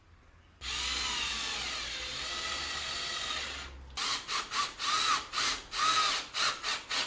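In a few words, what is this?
power drill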